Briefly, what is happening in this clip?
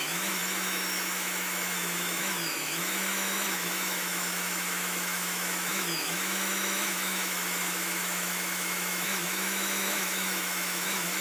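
Hydraulic torque pump running continuously at 3,500 psi setting, driving a torque wrench head tightening a flange stud nut.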